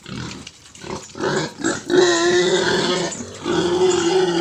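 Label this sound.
pig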